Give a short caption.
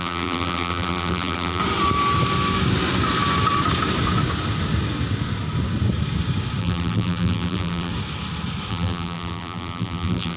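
Heavy earthmoving machine's diesel engine running steadily as it levels coal in a ship's hold.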